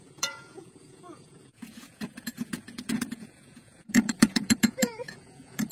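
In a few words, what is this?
spoon and bowl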